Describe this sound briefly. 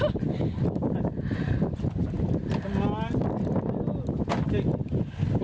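Indistinct voices talking on and off over a steady low rumble of wind and water noise.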